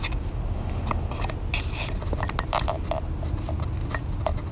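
Footsteps crunching on a gritty paved road, a run of short irregular crunches and clicks, with a steady low rumble underneath.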